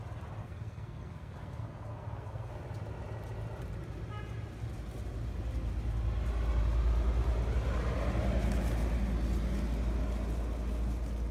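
Low rumble of a motor vehicle engine, building about halfway through, loudest soon after, then slowly fading.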